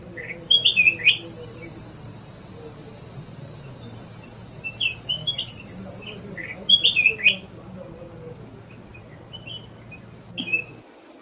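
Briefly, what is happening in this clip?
Flame-throated bulbul calling.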